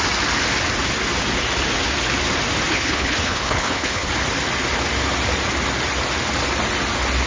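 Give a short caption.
Steady rush of water running down a stepped stone cascade.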